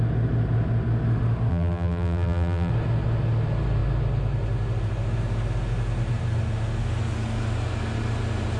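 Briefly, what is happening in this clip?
Diesel engine of heavy farm machinery running steadily under load during silage chopping, heard from inside a cab as a loud, even hum.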